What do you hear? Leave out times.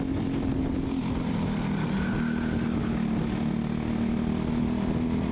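Racing kart engine running hard at speed, heard from the driver's seat.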